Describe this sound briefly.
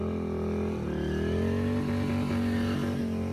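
Harley-Davidson V-twin engine revved hard while the motorcycle circles and slides, its rear tyre spinning on the asphalt.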